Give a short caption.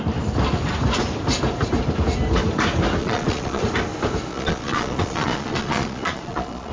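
Hiroshima Electric Railway 800-series tram's wheels clattering over the switch points and rail crossings as it passes close by.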